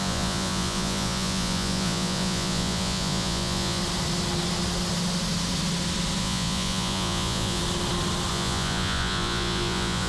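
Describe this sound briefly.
Heller CP 6000 five-axis machining center finish-milling a pump housing with a long tapered end mill: a steady loud rush of the cut with a low spindle hum underneath and a fainter higher tone that comes and goes.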